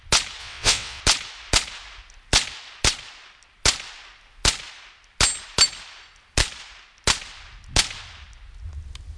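A Ruger 10/22 semi-automatic .22 Long Rifle rifle fired rapidly, about thirteen sharp cracks at uneven intervals of half a second to a second, with the firing stopping a little after seven and a half seconds in.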